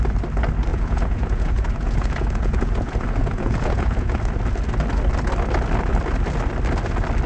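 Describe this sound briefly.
Heavy rain falling on a car's roof and windshield, heard from inside the cabin.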